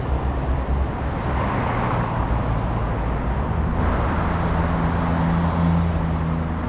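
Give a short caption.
City road traffic: motor vehicles pass with engines running and tyre noise over a steady low rumble, with several swelling up and fading as they go by.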